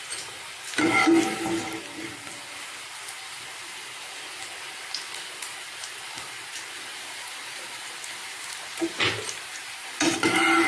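Raw banana slices frying in shallow oil in a nonstick pan, a steady faint sizzle. A metal slotted spoon scrapes and clinks against the pan about half a second in, and again twice near the end, as slices are lifted out.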